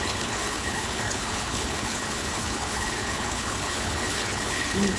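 Salmon steaks sizzling in oil in a nonstick frying pan: a steady hiss with a few faint pops.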